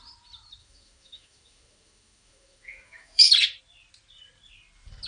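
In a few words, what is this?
parrot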